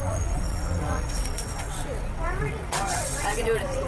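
Steady low engine rumble inside a moving school bus, under indistinct chatter of other passengers. About three seconds in there is a sharp click followed by a brief hiss.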